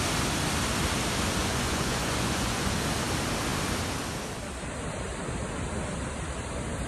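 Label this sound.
waterfall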